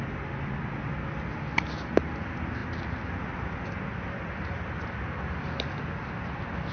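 A slowpitch softball bat striking a ball: a faint click, then a single sharp crack about one and a half seconds in, over a steady low outdoor rumble.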